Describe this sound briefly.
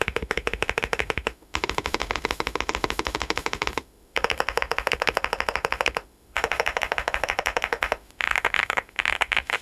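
Typing on a NuPhy Gem80 mechanical keyboard with stock Gateron x NuPhy Raspberry 46 g linear switches, an FR4 plate, the stock silicone sock mount and double-shot PBT MSA-profile keycaps.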